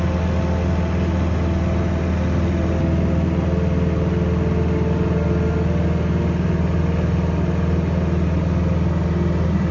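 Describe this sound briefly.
Single-engine light aircraft's engine and propeller droning steadily in flight, heard from inside the cabin.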